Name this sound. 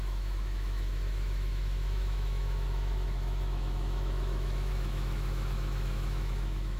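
car engine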